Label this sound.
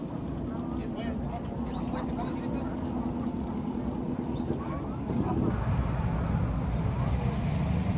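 truck engine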